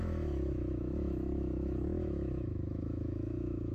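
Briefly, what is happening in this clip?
Dirt bike engine running hard under throttle as the bike is ridden along a steep, winding forest trail. The engine note drops briefly about half a dozen times as the throttle is shut off and opened again.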